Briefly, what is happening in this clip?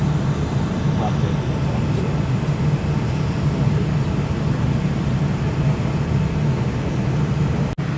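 Airliner cabin noise.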